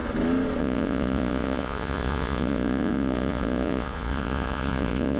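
Dirt bike engine revving in repeated bursts, its pitch rising and falling several times, as the bike struggles for grip in snow.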